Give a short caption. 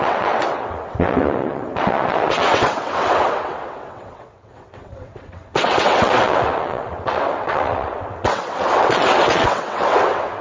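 Pistol shots fired in quick pairs and short strings.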